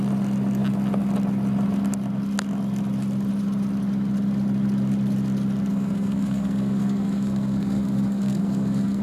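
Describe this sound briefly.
The Piper Seneca's twin piston engines drone steadily at low power, heard from inside the cabin.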